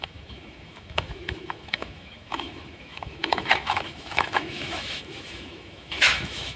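Plastic clicks and rattles of a toy RC stunt car's battery cover being fitted over its AA batteries and pressed shut, with a cluster of sharper clicks midway and one loudest click near the end.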